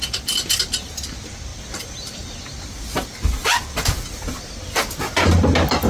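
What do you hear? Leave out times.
Scattered clicks and knocks of hands and tools handling the dinghy and its parts as a repair begins.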